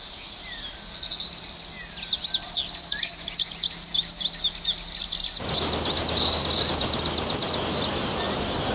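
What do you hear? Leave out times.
Songbirds calling and trilling over a steady thin high-pitched tone.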